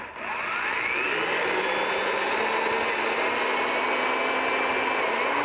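Power drill boring a hole about an inch deep into a bass boat's transom: the motor whines up to speed in the first second, then runs steadily under load, its pitch shifting slightly near the end.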